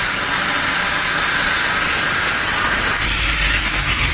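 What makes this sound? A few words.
angle grinder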